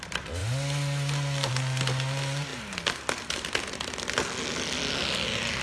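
A chainsaw is revved for about two and a half seconds, finishing the felling cut, then several sharp cracks of wood as the tree starts to go. Near the end comes the rushing swish of its branches through the air as the tree falls.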